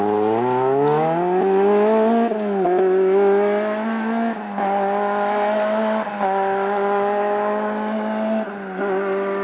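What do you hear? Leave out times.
Rally car engine revving hard and shifting up through the gears, the pitch climbing and dropping back at each shift.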